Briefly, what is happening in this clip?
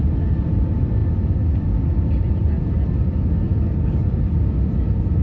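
Steady low rumble of airflow and the IAE V2500 engines inside the cabin of an Airbus A320 descending on approach with flaps extended, with a faint steady whine above the rumble.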